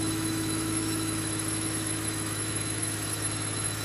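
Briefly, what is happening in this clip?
12-valve Cummins inline-six turbo diesel held at steady revs under load on a hub dyno, with a steady high turbocharger whistle over the engine's drone. This is a steady-state load hold, with boost and exhaust gas temperature climbing.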